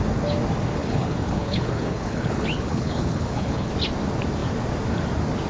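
Small birds chirping now and then, with short high chirps about a second apart and one quick rising chirp midway, over a faint steady background noise.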